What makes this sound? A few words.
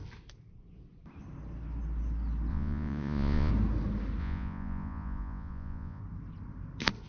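pellet impact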